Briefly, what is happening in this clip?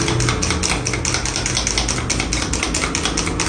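Egg yolks and olive oil being beaten by hand in a small plastic cup.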